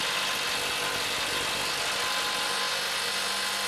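Compact cordless power tool spinning a socket on a long extension, running with a steady, even whir while working the transmission crossmember bolts.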